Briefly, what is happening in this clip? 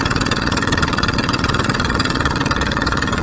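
Fishing boat's engine running steadily with the boat under way.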